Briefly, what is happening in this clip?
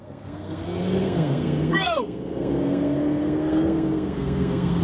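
Car engine revving.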